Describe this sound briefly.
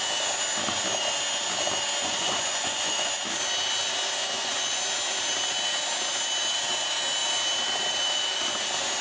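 Electric hand mixer running steadily, its beaters whipping cream in a plastic bowl, with a steady high motor whine.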